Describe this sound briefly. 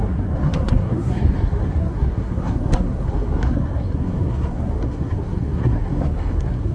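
A 2009 Toyota Corolla driving, heard from inside the cabin: steady road and engine rumble.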